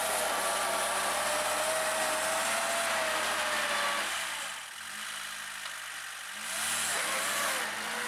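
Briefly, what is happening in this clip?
Homemade tractor's engine running as the tractor pushes snow with its blade, with a steady tone that wavers a little in pitch.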